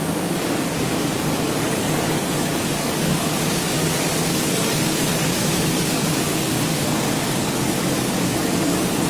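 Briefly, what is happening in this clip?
Machinery of a corn flake extrusion production line running: a loud, steady mechanical noise from the motors and vibrating conveyors, with no breaks or changes.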